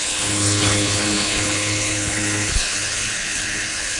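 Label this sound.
hair clippers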